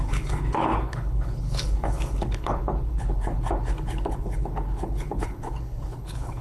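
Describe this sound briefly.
Parts of a photocopier's developer unit being handled and worked on by hand. There are frequent short clicks and knocks of plastic and metal parts, with some scraping and rubbing, over a steady low hum.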